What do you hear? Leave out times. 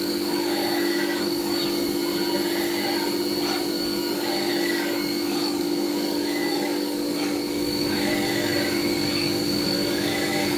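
Haas Mini Mill 2 CNC vertical machining center running: a steady spindle whine.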